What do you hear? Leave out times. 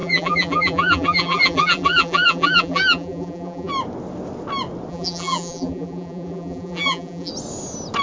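Gulls calling.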